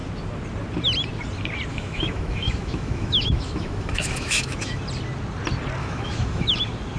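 Wild birds chirping: scattered short, quick chirps over a steady low outdoor background, with a brief hissy burst about four seconds in.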